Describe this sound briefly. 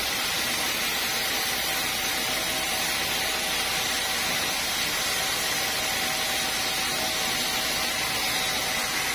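Vertical band sawmill running steadily: a constant rushing noise with a high, steady whine.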